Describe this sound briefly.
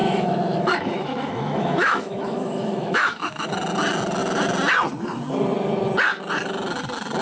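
A small dog howling with its muzzle raised.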